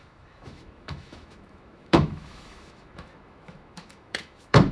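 Feet hitting a timber deck as a freerunner jumps and lands: two heavy landing thuds about two and a half seconds apart, the second the loudest, with lighter footfalls and scuffs between.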